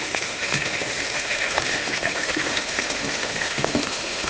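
Rain falling steadily on a garden pond's surface, many small drop ticks over a steady gush of water running into the pond.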